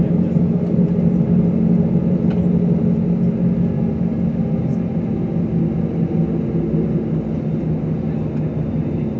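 Airliner jet engines running at low power while the plane taxis, heard inside the cabin as a steady low hum with a few held tones. A couple of faint clicks come just after the start and again about two and a half seconds in.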